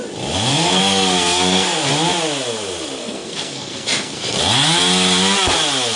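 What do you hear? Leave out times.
Small two-stroke chainsaw revving up and falling back to idle again and again, about six surges.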